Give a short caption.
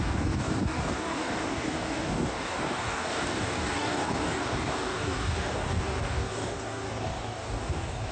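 Honda Acty truck's small three-cylinder engine idling steadily, with irregular low buffeting of wind on the microphone.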